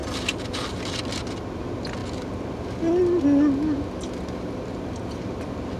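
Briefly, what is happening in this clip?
Person eating fried fish by hand from a takeout container: chewing and mouth clicks with paper rustling, over the steady low hum of a car interior.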